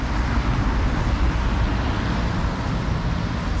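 Steady road traffic noise from cars on the street, with a strong low rumble.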